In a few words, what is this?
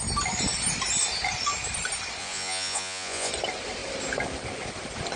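wind chime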